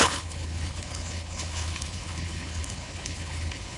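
A newly lit wood fire in a steel fire pit giving faint crackles and pops, with a short scraping knock at the very start as a stick is set on the pile. A steady low rumble of wind on the microphone runs underneath.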